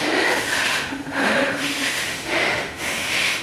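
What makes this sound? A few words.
breathing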